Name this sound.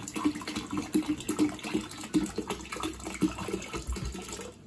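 pouring water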